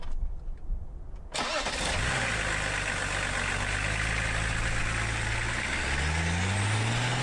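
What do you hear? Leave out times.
BMW E36 Touring's swapped 2.5-litre turbo-diesel straight-six being started. A door shuts.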